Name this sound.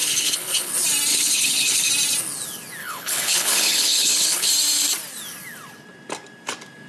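angle grinder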